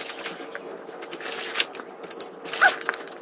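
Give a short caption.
Someone biting and chewing puffed BBQ-flavoured corn snacks close to the microphone.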